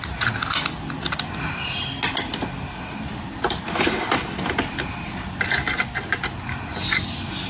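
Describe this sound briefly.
Scattered sharp clicks and light clatter of tiny toy kitchen pieces being handled: the tiers and lid of a miniature steamer pot knocking together, and small plastic drawers sliding open and shut.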